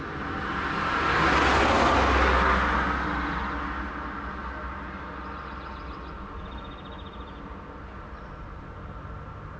Best listening experience on headphones.
Emerging and decaying traffic sounds with laid back bird vocalisations.
Recording and monitoring gear: Zoom F4 Field Recorder, LOM MikroUsi Pro, Beyerdynamic DT 770 PRO/ DT 1990 PRO.
Thüringen, Deutschland, 23 July 2020